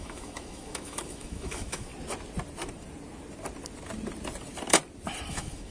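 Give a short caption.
Small metal clicks and knocks as a screw is taken out and parts are handled on an all-in-one PC's steel chassis.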